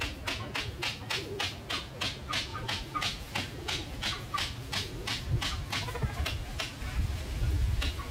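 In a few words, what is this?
tapping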